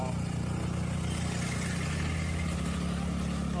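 The engine of the moving vehicle carrying the camera, running steadily with a low drone, along with road and wind noise in traffic.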